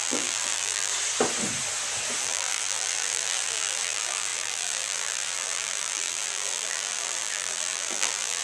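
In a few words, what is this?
rushing noise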